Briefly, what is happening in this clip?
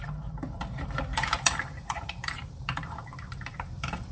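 Mussel shells clicking and clacking against each other and the metal pot as the soup is stirred with a spatula.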